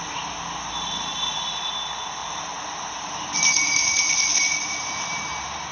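Altar bells shaken, a bright jingling ring that starts suddenly about three and a half seconds in and dies away, with a smaller second shake near the end. They are rung as the priest drinks from the chalice at his communion.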